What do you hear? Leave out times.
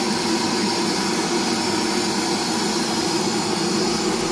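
Hand-held gas blowtorch on a disposable cylinder burning with a steady hiss, its flame heating knife steel for hardening.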